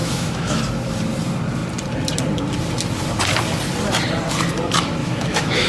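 Steady low background rumble with faint voices and a few soft clicks; no gunshots are heard.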